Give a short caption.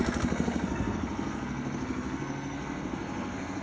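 A single-cylinder, radiator-cooled diesel engine on a 7.5 kVA generator set runs steadily at idle with a fast, even chugging beat.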